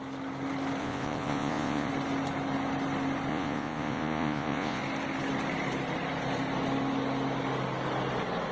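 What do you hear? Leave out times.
New Holland 7630 tractor's diesel engine running steadily under load while its articulated boom mower cuts roadside grass and brush, a continuous engine hum under the whir of the cutter.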